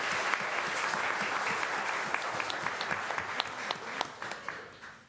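Room full of people applauding, a dense patter of hand claps that dies away near the end.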